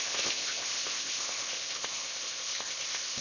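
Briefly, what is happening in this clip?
Hot oil sizzling steadily around browned garlic and ketchup in a pan as a silicone spatula stirs the sauce.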